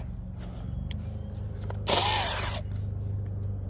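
Electric saw given a short trigger pull: the motor winds down at the start, then about 2 s in spins up, runs for under a second and winds down again. A steady low hum runs underneath.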